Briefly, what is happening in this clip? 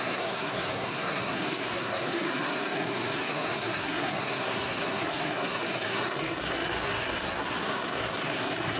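Diesel bus running at idle.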